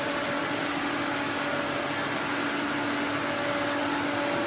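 Steady machine hum over an even hiss from a running food retort sterilizer and its equipment, with no change in pitch or level.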